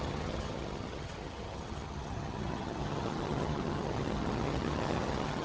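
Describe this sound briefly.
Mediterranean surf breaking and washing up a sandy beach.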